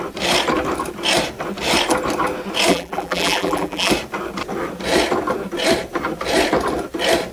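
Cricut Maker's engraving tip scratching into metal blanks, in rasping strokes about twice a second, over the steady hum of the machine's carriage motors.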